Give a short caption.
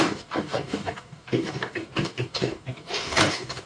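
Plastic wire connectors being unplugged and a television's chassis circuit board being handled and lifted out: irregular clicks, light knocks and rustling of wires against the board.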